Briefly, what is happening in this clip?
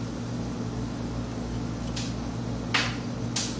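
Hard alloy seal-engraving knife scraping into a Changhua soapstone seal.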